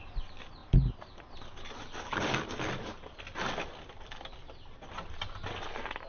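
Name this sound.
rustling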